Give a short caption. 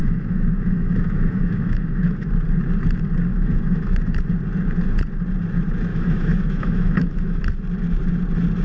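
Loud steady rumble of a velomobile riding fast on asphalt, picked up by a camera mounted on the vehicle: road and wind noise.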